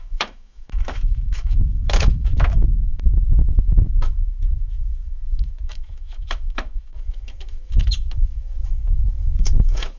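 Wooden sawhorses and rails being set up and handled: irregular knocks, clunks and clatters of wood on wood, over a steady low rumble.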